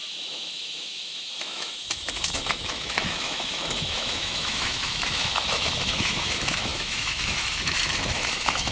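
Mountain bike rolling down a rough dirt trail: the tyres crunch over leaves and stones and the bike rattles with many small knocks, with wind rumble on the mounted camera. It gets louder about two seconds in as the bike picks up speed.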